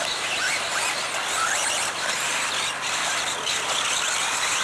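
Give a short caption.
Brushless-motored 1:10 4WD electric RC buggies racing on dirt: high motor whines rise and fall in pitch with the throttle over a steady outdoor noise, with a few sharp clicks.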